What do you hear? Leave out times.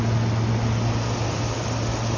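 LG 8000 BTU window air conditioner running: a steady low hum from the compressor and fan with a rush of airflow.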